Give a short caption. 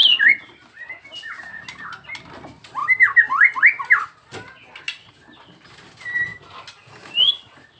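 White-rumped shama (Nias murai batu) singing.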